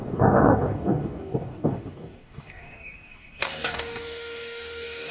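Cordless drill grinding through the sheet steel of an electrical box, in two loud spells in the first two seconds, as one of the box's punch-out knockouts gives way. A steady buzzing tone comes in about three and a half seconds in.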